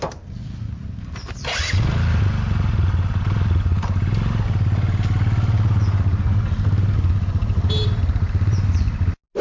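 Motorcycle engine running, moderately at first, then much louder and steady from about one and a half seconds in as the rider opens the throttle and moves off. It cuts off abruptly near the end, followed by a short chime.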